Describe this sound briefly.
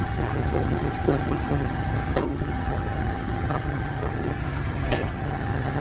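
Dyna firewood processor's engine running with split wood knocking on the conveyor.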